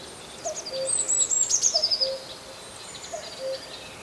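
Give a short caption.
Common cuckoo calling its two-note 'cu-coo' over and over at an even pace, low and clear.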